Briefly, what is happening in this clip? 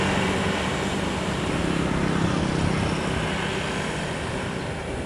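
Busy road traffic: coach buses, trucks and motorcycles driving past one after another, their engine and tyre noise swelling and fading with each pass.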